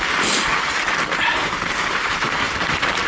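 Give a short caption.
Fat-tyre bike rolling over packed snow and loose stones: a steady crunching of tyres with dense rattling and clattering from the bike over the rough ground.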